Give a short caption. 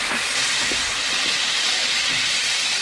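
Butter and oil sizzling in an aluminium pot as sultanas, almonds and cardamom fry in it, stirred with a wooden spatula.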